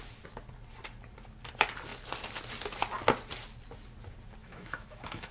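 Plastic shrink wrap being torn and crumpled off a trading-card box, with a few sharp crackles.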